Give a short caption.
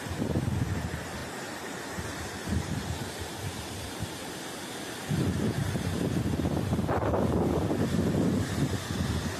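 Floodwater of a swollen river rushing, mixed with wind buffeting the microphone.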